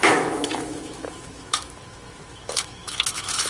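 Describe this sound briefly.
Water poured from a plastic jug into a dish, splashing, with a few sharp clicks in between.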